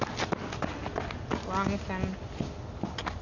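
Footsteps on a gravel road, short sharp steps at about three a second.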